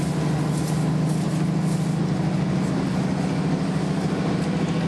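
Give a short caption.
Inside a KiHa 54 diesel railcar running at speed: the diesel engine drones steadily over wheel-on-rail noise, its note shifting a few times.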